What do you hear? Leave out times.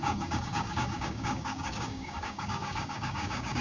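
Graphite pencil scratching on drawing paper in quick hatching strokes.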